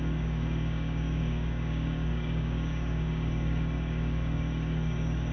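Microwave oven running: a loud, steady low hum that holds unchanged throughout.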